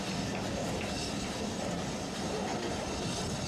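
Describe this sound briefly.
A steam train moving through the station.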